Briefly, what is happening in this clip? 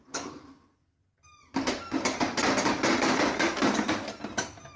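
Plastic toddler push-along walker car rolling and rattling over a wooden floor, its wheels and the beads on its handle clattering in quick, irregular clicks.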